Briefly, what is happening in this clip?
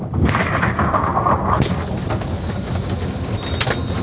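Automatic car wash heard from inside the car: water spray hissing over the body and cloth brushes slapping and knocking against the car.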